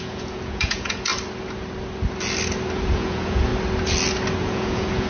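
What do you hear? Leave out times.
Speed wrench and socket turning the bolts of a clutch pressure plate.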